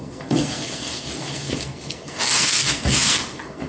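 A paintbrush dry-brushed with black paint, its bristles rubbing against a surface. There is a soft knock about half a second in, then light scrubbing, then two louder rubbing strokes near the end.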